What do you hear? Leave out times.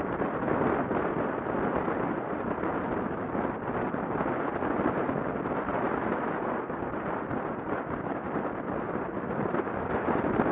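Wind rushing over the camera microphone of a motorcycle at motorway speed, mixed with road noise: a steady, even rushing with no clear engine note.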